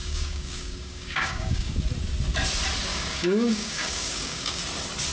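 Steaks sizzling steadily on a barbecue grill, with a couple of sharp clicks in the first half and a short murmur of a voice a little past halfway.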